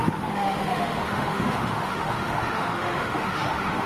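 Emergency vehicle siren: a long downward-gliding tone that ends about a second in, then a fast rising-and-falling warble.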